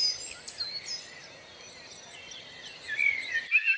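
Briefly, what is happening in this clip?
Small songbirds chirping and calling in many short, quick notes.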